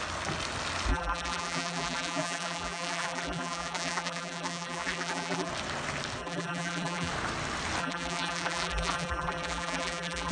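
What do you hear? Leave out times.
Diesel log truck with a fully loaded timber trailer moving slowly and manoeuvring through a tight turn, its engine running steadily under a constant hiss of noise.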